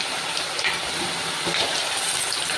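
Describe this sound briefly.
Mung dal pitha deep-frying in hot oil in a kadai.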